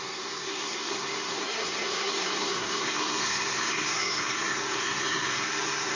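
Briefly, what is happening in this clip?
DeWalt compact router on a Lowrider CNC machine cutting a plywood platform.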